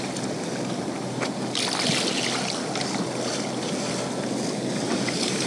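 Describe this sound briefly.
Choppy sea water slapping and splashing around a kayak, with wind buffeting the microphone. A few sharper slaps stand out.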